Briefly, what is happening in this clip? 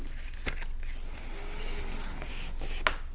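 Cardstock being handled and folded: paper rustling, rubbing and scraping on the table.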